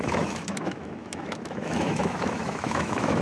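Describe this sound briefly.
Mountain bike being ridden down a dirt singletrack, heard from a handlebar-mounted action camera: tyres rolling over dirt with wind rushing on the microphone.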